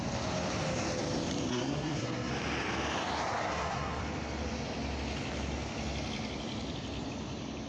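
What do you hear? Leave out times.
Road vehicles passing at speed on a highway.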